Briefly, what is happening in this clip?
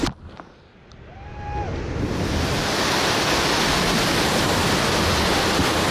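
Steady rushing roar of Watauga River whitewater rapids, heard from a small inflatable boat with wind noise on the microphone.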